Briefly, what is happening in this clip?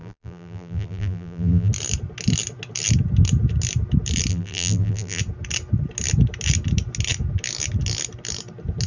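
Daiwa World Spin 4000 spinning reel's mechanism worked by hand.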